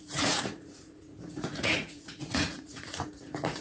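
Clear plastic wrap around a gift box crinkling and crackling as it is handled and pulled open, in four short bursts.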